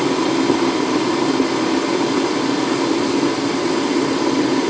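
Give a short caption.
Glass electric kettle heating water toward a rolling boil.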